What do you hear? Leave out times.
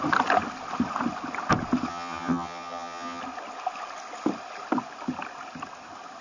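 Stream water rushing and splashing around a kayak running small rapids.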